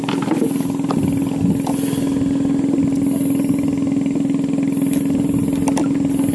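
Small boat engine running steadily at a constant idle, with a few light clicks and knocks, about half a second in and near the end.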